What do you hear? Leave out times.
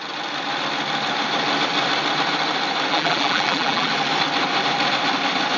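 Power tools running in turns, among them an angle grinder cutting steel tubing with a steady high-pitched grind.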